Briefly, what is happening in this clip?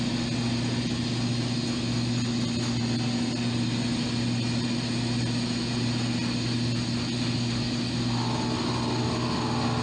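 Zeiss coordinate measuring machine running as its stylus probe measures the roundness of a milled hole: a steady mechanical hum.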